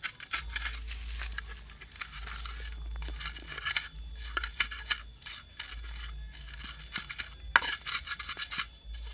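Stone pestle crushing and grinding shallots, garlic and chillies in an unglazed clay mortar (ulekan and cobek): crunching, gritty scraping of stone on clay with small knocks, and one sharp knock about seven and a half seconds in.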